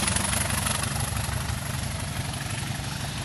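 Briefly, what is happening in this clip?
Class 20 diesel locomotive 20305.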